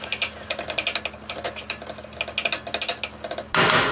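Wooden spatula chopping and scraping ground turkey in a frying pan, a quick, irregular run of taps and scrapes. Near the end a brief, louder rush of noise.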